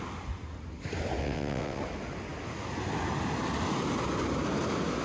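Small sea waves breaking and washing up a sandy beach: a short wash at the start, then a longer surge that swells to its loudest near the end and eases off.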